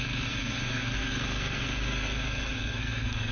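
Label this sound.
ATV engine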